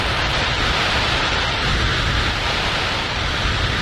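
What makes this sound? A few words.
hiss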